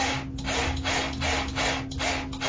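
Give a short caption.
Screws being driven to fasten a Losi 5T RC truck body.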